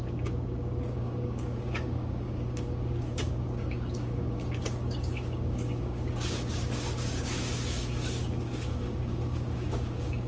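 Close-up chewing of a bite of crispy fried chicken sandwich: scattered small wet mouth clicks over a steady low hum. About six and a half seconds in, paper wrapper rustles for a couple of seconds.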